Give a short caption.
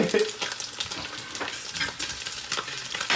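Egg frying in a pan, a steady sizzle full of small crackles and pops.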